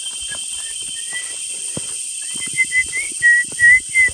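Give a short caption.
Footsteps crunching along a dirt footpath over a steady high-pitched drone of insects.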